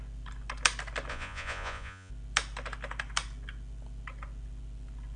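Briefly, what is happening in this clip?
Computer keyboard being typed on.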